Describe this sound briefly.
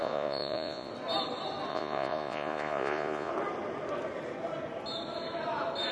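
Many voices of players and coaches shouting and calling out over one another during football drills, echoing in a large indoor practice hall, with scattered thuds and knocks.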